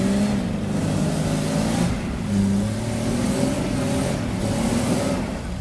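Jeep Wrangler YJ's engine revving up and down under load as it crawls its oversized mud tyres over a rut, its pitch rising and falling; about five and a half seconds in it eases off to a lower, steadier note.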